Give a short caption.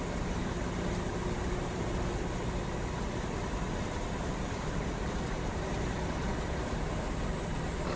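Road noise in a semi-truck cab.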